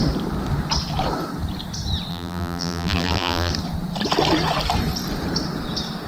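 Small creek running over a shallow riffle, with a low rumble and scattered small clicks and knocks.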